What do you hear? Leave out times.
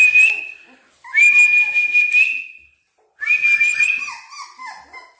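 American Bully XL puppies crying in their crate.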